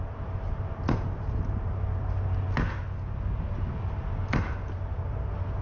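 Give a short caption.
A long-handled hand tool striking a concrete curb to break it out.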